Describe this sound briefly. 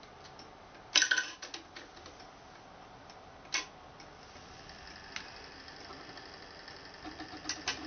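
The exposed brass fusee movement of a Dent grand sonnerie bracket clock running.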